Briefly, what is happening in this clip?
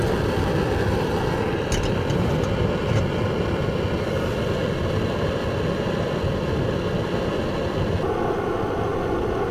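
Backpacking canister stove burning with a steady hiss under a pot of water.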